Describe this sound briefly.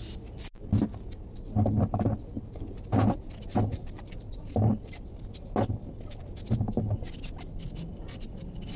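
Handling sounds as cut bitter gourd strips are spread from a glass bowl onto a cloth-lined tray.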